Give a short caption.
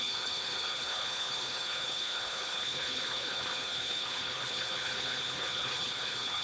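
Bixler 3's electric pusher motor and propeller whining steadily in flight, its pitch stepping up and down a few times as the throttle changes.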